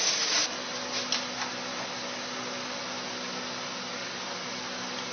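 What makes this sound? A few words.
spray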